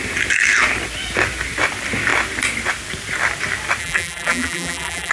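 Close-miked chewing and mouth sounds of someone eating soft puri with potato curry: wet smacks and clicks throughout, the loudest burst coming just under half a second in.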